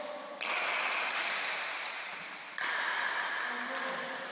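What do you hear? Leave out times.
A leather pelota ball cracks off wooden paletas and the front wall of an indoor left-wall fronton during a long rally.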